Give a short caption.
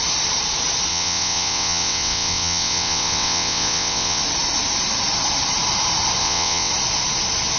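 Cicada chorus: a steady, high-pitched, unbroken buzz.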